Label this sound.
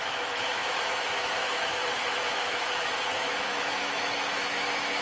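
CNC mill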